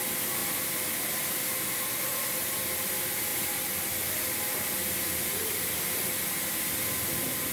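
Steady rushing hiss of machinery with a low hum and a few faint steady tones, the ambient roar of the restaurant's themed engine-furnace roaster display.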